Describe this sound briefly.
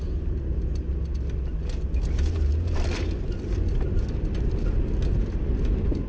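Off-road vehicle driving over a rough dirt track: a steady engine and road rumble throughout, with scattered sharp clicks and knocks from the bumpy ground.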